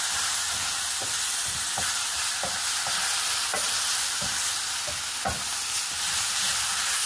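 Tomato sauce sizzling on toasted rice and onion in a hot stainless-steel skillet, stirred with a wooden spoon that knocks and scrapes against the pan over and over, one knock louder about five seconds in.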